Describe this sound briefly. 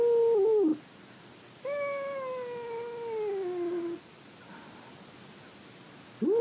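Domestic cats caterwauling in a territorial standoff, an indoor cat and an outdoor cat facing off through a glass door. There are four long, drawn-out yowls that waver in pitch, with short pauses between them, and the third is quieter than the rest.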